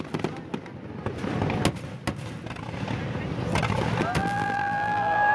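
Fireworks display: aerial shells bursting with sharp bangs. About three and a half seconds in, spectators' voices rise in a long, slowly falling 'ooh' over the bursts.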